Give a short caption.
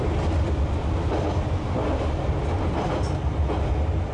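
Train running steadily along a single-track line, heard from inside the cab: a constant low rumble and hum, with scattered clicks of the wheels over the rails.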